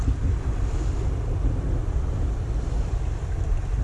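Wind buffeting the microphone over the wash of ocean surf on a rocky shore: a steady, gusting low rumble, with one brief knock at the very start.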